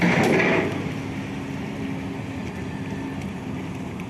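Steady low engine hum from vehicles or ships idling at a ferry dock, with a faint held tone, after a brief loud noise just after the start.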